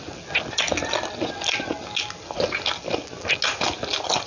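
Close-up eating sounds of biting into and chewing okra pods: irregular crunches and clicks, with a few sharper bites near the middle and about three seconds in.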